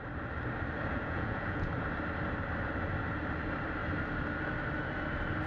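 Snowmobile engine running hard as the machine accelerates across snow, a dense steady drone that builds up over the first second and then holds level.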